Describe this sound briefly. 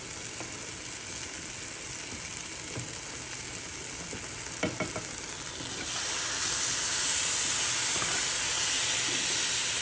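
Banana slices and banana peel frying in lard and sugar in a frying pan.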